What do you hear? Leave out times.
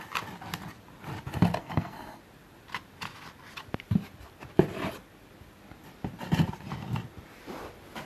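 Rubber flip-flops and their paper inserts being handled and lifted out of a cardboard shoebox: irregular rustling and scraping with sharp clicks and a few soft knocks.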